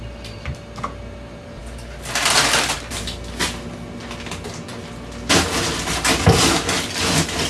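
Hands working a lemon at a wooden cutting board: it is cut and squeezed over a bowl of mashed avocado for guacamole. There are two spells of handling noise, a short one about two seconds in and a longer one near the end, with a few sharp knocks of the bowl and utensils.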